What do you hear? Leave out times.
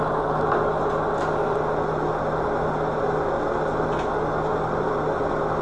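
A steady mechanical hum.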